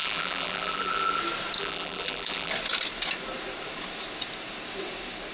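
Light clicks and rattles of car wires and their plastic connectors being handled and twisted together while a burnt wiring harness is repaired, with a few sharper ticks about two to three seconds in.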